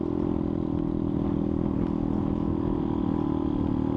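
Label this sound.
motorcycle engine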